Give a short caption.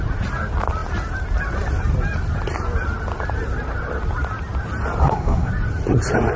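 A flock of geese honking continuously, many calls overlapping, under a low rumble.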